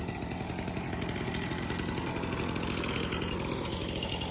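Small two-stroke engine running steadily with a rapid buzz, growing a little louder toward the middle.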